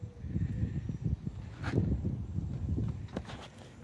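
Footsteps on a wet wood-shingle roof: irregular low thuds, with a sharper knock about halfway through and a couple more near the end.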